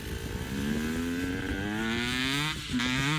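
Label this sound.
dirt bike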